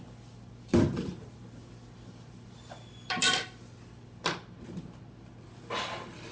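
A loud thump about half a second in, followed by a few lighter knocks on a cardboard box and the rustle of its flaps being pulled open near the end.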